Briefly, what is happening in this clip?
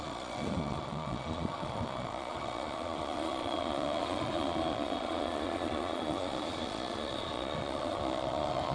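McDonnell Douglas KDC-10 tanker's three turbofan engines running as the jet taxis.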